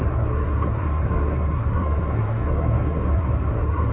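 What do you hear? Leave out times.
Honda Gold Wing DCT's flat-six engine idling steadily while the motorcycle stands still, a constant low hum with a faint steady whine above it.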